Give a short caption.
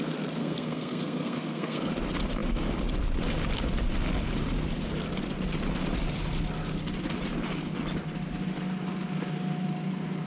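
An engine droning steadily and slowly getting louder.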